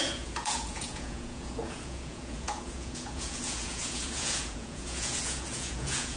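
A few sharp clicks as a plastic water bottle is handled and opened, then a faint trickle of water being poured from it into a small amber glass bottle in the second half.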